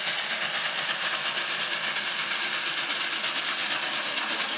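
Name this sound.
steam locomotive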